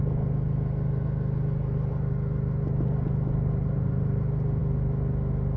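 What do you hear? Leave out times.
Yamaha MT-07's parallel-twin engine running through an Akrapovic full exhaust at a steady cruise, an even low drone with no revving.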